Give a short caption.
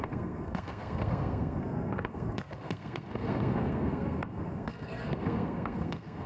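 Aerial fireworks shells bursting in an irregular run of sharp bangs, with a continuous rumble between them.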